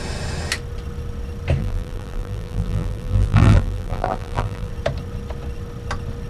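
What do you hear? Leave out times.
Scattered sharp clicks and snaps of hand tools on electrical wire, as wire cutters clip the wires to length.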